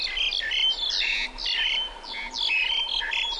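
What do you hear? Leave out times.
Forest birds chirping, a busy run of short high chirps and calls.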